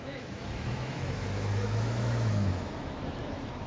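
A Mini car driving past close by: its engine and tyre noise swell to a peak about two seconds in, then fade.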